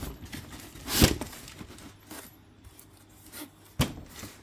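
Cardboard toy box being handled while a packed figure is worked out of it: cardboard rubbing and scraping, with two sharp knocks, the louder about a second in and another near the end.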